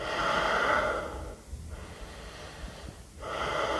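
A man breathing slowly and audibly through the nose: one long breath over the first second and a half, then another starting a little past three seconds in.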